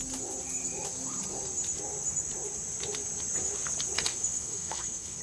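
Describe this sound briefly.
Steady high-pitched chorus of jungle insects such as crickets, with scattered sharp clicks.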